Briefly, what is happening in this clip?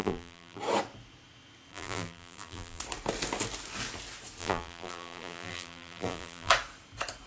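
Plastic shrink-wrap being torn and peeled off a sealed cardboard box of trading cards, crinkling as the box is handled.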